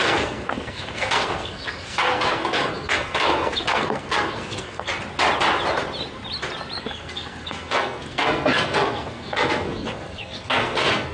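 A tubful of yellow ducklings peeping, over a steady patter of sharp taps and knocks as their bills and feet hit the plastic tub.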